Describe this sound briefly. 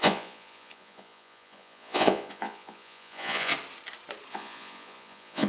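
Bench chisel paring wood by hand, slicing curled shavings from a curved groove.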